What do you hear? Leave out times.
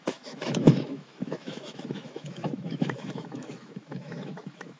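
Irregular rustling, scuffing and knocks close to the microphone as the camera is moved low through grass and dry stems.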